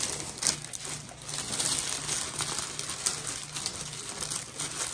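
A clear plastic cellophane basket bag crinkling and rustling as hands gather and handle it.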